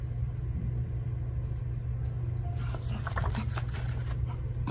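Soft paper rustles and a few light clicks, with a sharper one about four and a half seconds in, as a paperback coloring book is handled and its page turned, over a steady low hum.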